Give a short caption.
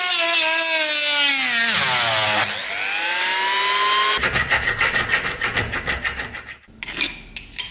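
Hand hacksaw cutting a brass block held in a bench vise.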